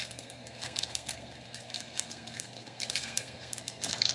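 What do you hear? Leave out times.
Hands fitting a new Motobatt gel battery and its terminal connectors into a scooter's battery compartment: scattered clicks and taps of small parts, with crinkling, crackling handling noise over a faint steady hum.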